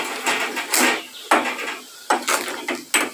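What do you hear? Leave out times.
Angle grinder running.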